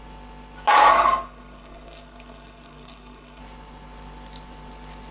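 A metal tablespoon set down in a stainless steel mixing bowl about half a second in: one sharp clatter with a brief ringing as it fades. After that come only faint, soft sounds of hands rolling minced chicken into a ball.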